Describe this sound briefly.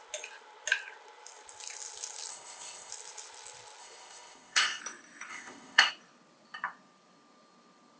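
String beans, red chili and chicken gizzards stir-fried in a nonstick pan: utensils tap and scrape the pan.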